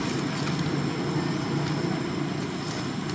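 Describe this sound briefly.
Indistinct murmur of distant human voices over a steady outdoor background, with a thin, steady high tone.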